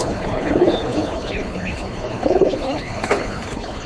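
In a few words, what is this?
pigeon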